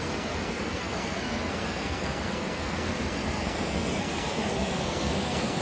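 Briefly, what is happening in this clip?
Steady rush of a mountain creek's whitewater tumbling over boulders and rapids.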